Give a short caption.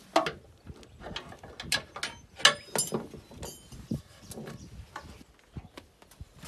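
Irregular knocks, clicks and metallic rattles of a boat bow tent being taken down: its metal poles and fittings handled against the aluminium boat.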